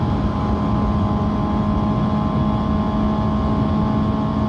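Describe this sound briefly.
Suzuki GSX-S750 inline-four motorcycle engine running steadily at cruising speed, with heavy wind noise on the helmet microphone.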